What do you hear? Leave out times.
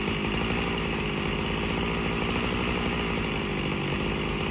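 Husqvarna 365 Special chainsaw's freshly rebuilt two-stroke engine idling steadily with no one touching the throttle.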